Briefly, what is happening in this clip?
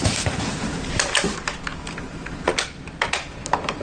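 Keypad buttons on a corded desk telephone clicking as a number is dialled.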